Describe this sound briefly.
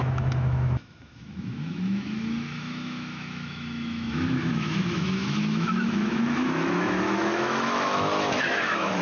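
Street-race cars accelerating hard from a launch: the engines rev up again and again through several gear changes as they pull away, over heavy road and tyre noise.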